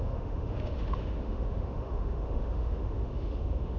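Steady low wind rumble buffeting the camera microphone, with a few faint ticks about a second in.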